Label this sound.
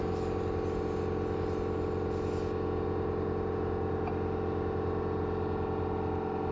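aerosol spray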